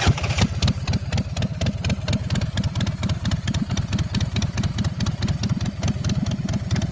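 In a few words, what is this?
motorcycle engine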